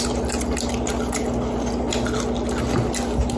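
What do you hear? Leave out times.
Close-up mouth sounds of someone chewing food eaten by hand, with many small irregular crunches and wet clicks, over a steady low hum.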